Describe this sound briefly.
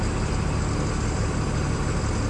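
Cummins N-14 inline-six diesel engine running at a steady idle, freshly rebuilt.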